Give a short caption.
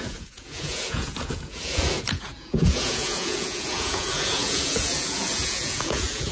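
Handling noise as a plastic-wrapped all-in-one computer is turned round on a table.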